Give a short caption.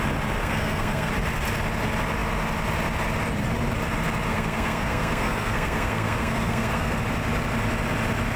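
Steady engine and tyre noise of a moving road vehicle, heard from inside its cabin, with a constant low engine hum.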